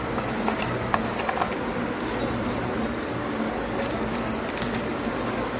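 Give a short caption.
Hands handling packaging: crinkling and rustling of a small paper wrapper, with scattered light clicks and taps against a cardboard box.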